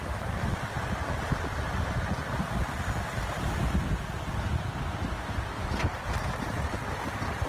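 Wind buffeting the microphone over the steady rumble of a tow truck and its towed car rolling along at freeway speed.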